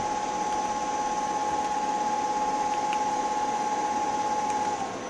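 Servo-driven spindle of a CNC vertical mill running at 1000 RPM, a steady whine over the hiss of its always-on cooling fan. About four and a half seconds in, the whine drops in pitch and the sound gets quieter as the spindle slows toward a newly commanded 500 RPM.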